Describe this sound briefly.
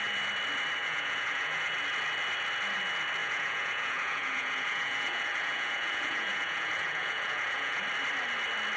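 HO scale model train running along the track, picked up by a camera riding on the train: a steady mechanical whir and rattle from the motor, gears and wheels on the rails, with a thin high whine over it.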